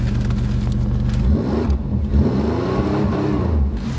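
Pontiac Grand Prix's 3.1-litre V6 running just after a cold start. It idles, is revved in several quick blips from about one and a half seconds in, then drops back to idle near the end.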